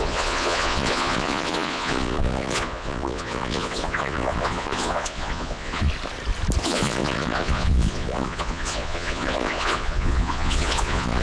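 Sea kayak paddling: paddle blades dipping and splashing at irregular intervals, with water trickling and lapping against the hull. The sound cuts off abruptly near the end.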